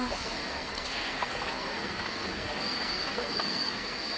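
Steady, even background hiss with no speech. A thin, high, steady tone comes in about three seconds in.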